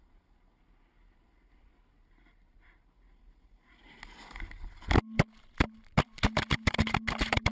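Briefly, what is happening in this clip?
Snowboard sliding down a groomed slope.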